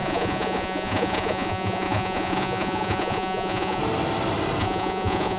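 Wheel loader's diesel engine running steadily under load as the bucket pushes a heap of wet soil, with a faint steady whine over it.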